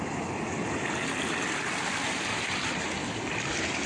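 Ocean surf washing steadily over a shallow sandy beach, with wind buffeting the microphone.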